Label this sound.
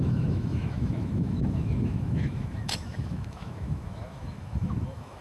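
jump tester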